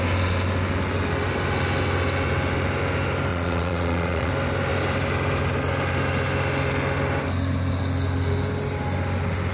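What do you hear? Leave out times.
CLAAS combine harvester running under load as it cuts and threshes oats: a loud, steady engine drone with the hum of the threshing machinery.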